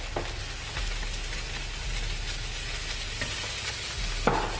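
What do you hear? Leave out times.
Seasoned vegan meat sizzling in a frying pan as it is stirred.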